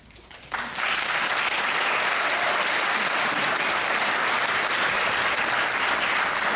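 Audience applause that starts suddenly about half a second in and stays loud and steady, marking the end of the dance piece.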